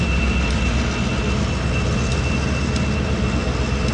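Diesel-electric locomotive GMTX 2235 running under load, a steady low engine rumble with a thin steady high whine above it.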